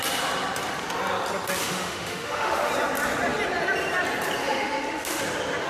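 Badminton rackets striking a shuttlecock during a doubles rally: several sharp hits, the loudest right at the start, with more about one and a half seconds in and near the end, in a large hall over background chatter.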